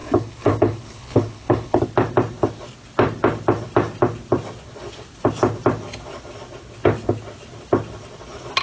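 Small glass bowl knocking as fingers knead a cornstarch-and-conditioner slime in it. A run of sharp knocks, about three a second, comes in short groups with brief pauses.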